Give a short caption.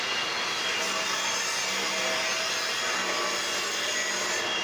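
Steady mechanical whirring of a hydraulic welding positioner's power unit running as the positioner arm tilts a steel workpiece.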